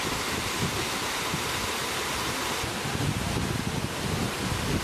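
Steady rushing of a small waterfall splashing over rocks. About three seconds in the sound shifts to a slightly duller rush with irregular low buffeting, like wind on the microphone.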